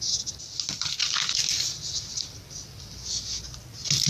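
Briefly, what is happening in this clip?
Chocolate bar wrappers crinkling and tearing as they are handled and torn open, in short bursts with quiet gaps between.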